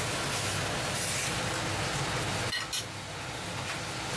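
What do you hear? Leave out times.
A metal ladle clinking a few times against an aluminium saucepan of boiling broth on a gas burner, over a steady low hum and an even hiss.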